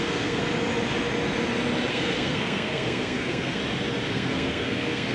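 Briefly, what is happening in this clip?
EH200 electric locomotive hauling a train of tank wagons slowly along an elevated track, running with a steady rumble and a faint steady whine. The locomotive is slowing under dynamic braking, and the sound eases off gradually.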